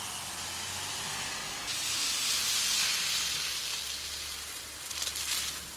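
A car driving on snow and slush: a low engine hum under the hiss of tyres on the wet road, the hiss turning abruptly louder about one and a half seconds in.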